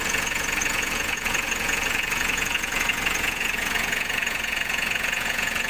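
Rebuilt diesel engine idling with a steady, fast clatter. It runs rough and shakes at idle, a fault that remains after the full rebuild and the injection pump and injector line work.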